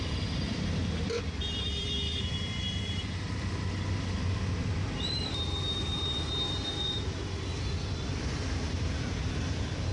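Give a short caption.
Street traffic heard from inside an auto-rickshaw: a steady low engine rumble, with horns tooting again and again, short blasts scattered throughout.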